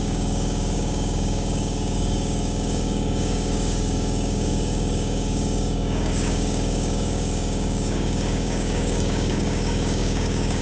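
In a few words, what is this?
model steam engine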